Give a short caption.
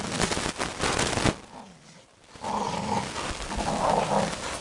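American bulldogs growling as they wrestle in a play fight.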